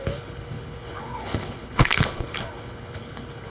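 A brief cluster of sharp knocks about two seconds in, the loudest sound, over faint distant voices and a steady low hum.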